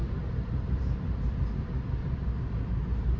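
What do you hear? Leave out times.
Steady low rumble of an NJ Transit Comet passenger coach running at speed, heard from inside the car: wheels on rail and the car's running noise.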